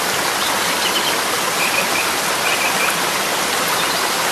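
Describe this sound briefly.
Steady, even rushing of flowing water.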